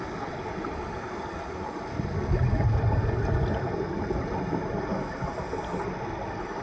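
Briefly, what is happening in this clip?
Steady underwater noise heard through a camera housing.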